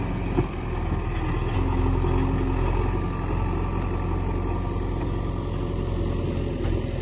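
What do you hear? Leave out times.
JCB backhoe loader's diesel engine running steadily, with a low hum.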